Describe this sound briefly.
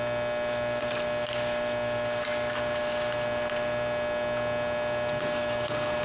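A sheet of paper being folded and creased by hand on a wooden table: scattered soft rustles, light taps and rubbing as the folds are pressed flat.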